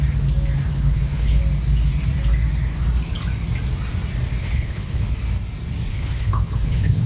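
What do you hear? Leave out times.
Water dripping and trickling into a shallow pool, the drops landing as many small irregular plinks. Behind it there is a steady high-pitched insect drone and a low rumble.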